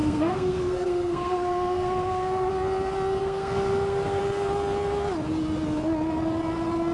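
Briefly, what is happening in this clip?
Kawasaki ZX-25R's 249 cc inline-four engine running high in the rev range, heard from the rider's helmet.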